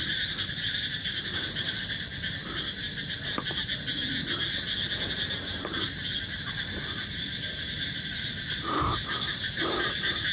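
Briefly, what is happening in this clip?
Steady, high-pitched night-time chorus of calling animals, the dense drone of frogs and insects in woodland.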